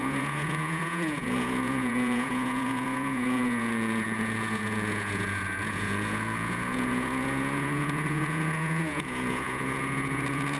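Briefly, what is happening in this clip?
Pit bike's small single-cylinder engine at racing speed, its revs repeatedly climbing and dropping through gear changes and corners, heard from on board the bike.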